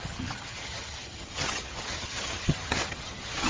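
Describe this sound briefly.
Plastic bags rustling and crinkling as they are handled and packed.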